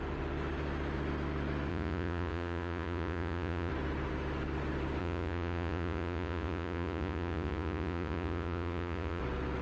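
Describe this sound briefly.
Paramotor engine and propeller running steadily under power in flight.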